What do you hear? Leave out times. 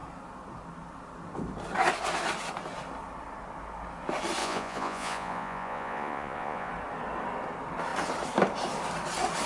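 A small cardboard box being handled and turned over in the hands, with scattered rustling and scraping of the cardboard and a few light knocks.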